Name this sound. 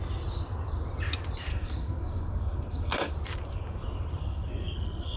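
air rifle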